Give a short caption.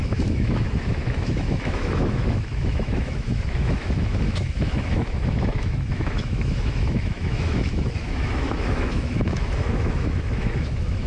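Wind buffeting an action camera's microphone at speed on a mountain bike descent, over tyre rumble on a loose dirt-and-gravel trail and constant knocks and rattles from the Specialized Stumpjumper Evo's chain and suspension over bumps.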